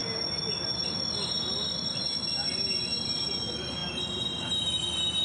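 A passenger train pulling slowly into the station alongside, its wheels squealing in high steady tones as it brakes, over the rumble of the carriages rolling by. A louder squeal comes in about four seconds in.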